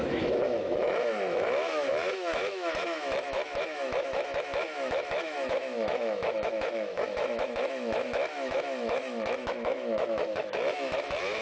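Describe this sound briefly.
A sport motorcycle with its fairings stripped off, revved hard while standing still: the throttle is blipped over and over, so the engine note swings rapidly up and down.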